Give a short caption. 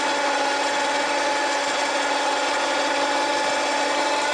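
A small electric motor running steadily at constant speed, with an even whine over a hiss.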